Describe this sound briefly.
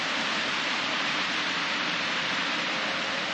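Steady hiss of small waves washing in over a shallow sandy shore.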